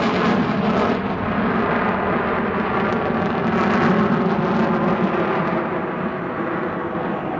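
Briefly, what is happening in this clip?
F-22 Raptor's twin Pratt & Whitney F119 turbofan engines at high power as the jet manoeuvres hard overhead: loud continuous jet noise with a crackling edge.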